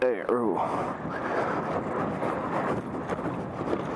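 Yamaha WR250R single-cylinder dirt bike running steadily as it rides down a rough, rocky trail, picked up by a helmet camera. The rider grunts with effort in the first second.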